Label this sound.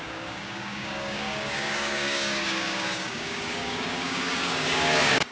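race car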